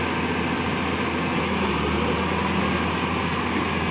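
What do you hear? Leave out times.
Hyundai wheeled excavator's diesel engine running steadily under working load as it digs.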